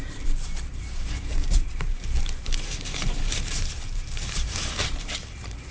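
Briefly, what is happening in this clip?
Irregular rustling and crinkling of a satin seam-binding ribbon and cardstock as hands pull the ribbon ends through and tie them into a bow on stacked paper envelopes.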